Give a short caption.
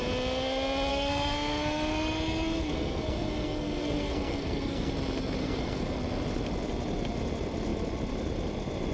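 Honda CBR 600 F3's inline-four engine under way at speed.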